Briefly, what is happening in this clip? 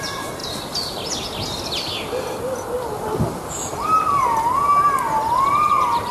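Small birds chirping and twittering.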